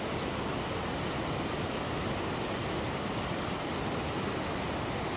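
Steady rushing of water pouring over a low river dam spillway into rapids.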